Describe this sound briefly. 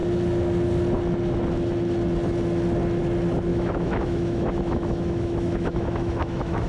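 Outboard motor running steadily at speed, pushing a small aluminum fishing boat across open water, with wind buffeting the microphone.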